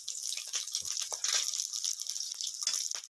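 Shila fish frying in hot oil in a wok: a steady, dense crackling sizzle as the pieces are fried crisp. It cuts out suddenly near the end and comes back quieter.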